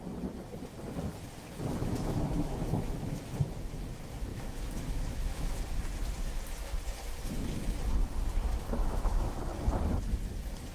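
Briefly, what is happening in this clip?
Steady rain falling.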